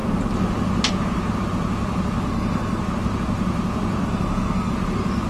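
Steady low mechanical hum of a running machine in the room, with one short sharp click about half a second in.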